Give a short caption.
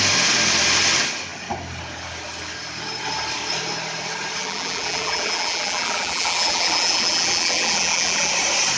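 Band sawmill running, a steady engine drone under the hiss of the blade sawing a live-edge slab of suar wood.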